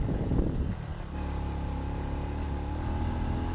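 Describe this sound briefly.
Motor scooter engine running as it rides along, with wind buffeting the microphone.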